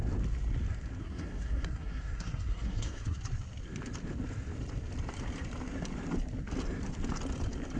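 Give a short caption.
Mountain bike riding down a dry, rocky dirt trail: tyres rolling over dirt and loose stones, with frequent clicks and knocks from the bike and a low wind rumble on the microphone.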